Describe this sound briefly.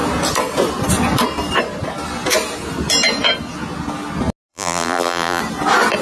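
A kitchen knife striking a cutting board while meat is sliced, in sharp irregular knocks and clicks, with a few short scraping sounds.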